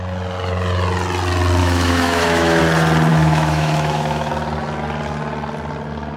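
Single-engine propeller light airplane passing low overhead. Its engine swells to a peak a few seconds in, then fades, the pitch dropping as it goes by.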